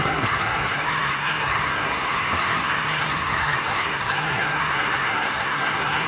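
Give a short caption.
Boat travel lift's engine running steadily.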